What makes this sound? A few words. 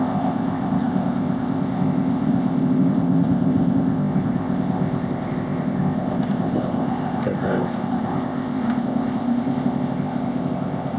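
motorboat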